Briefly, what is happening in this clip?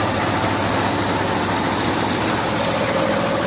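Diesel engine of a concrete mixer running steadily at a constant speed.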